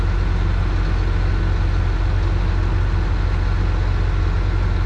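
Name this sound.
chainsaw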